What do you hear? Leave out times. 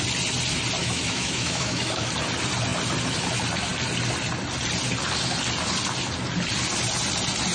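Water running steadily from a bathtub spout and splashing into the tub.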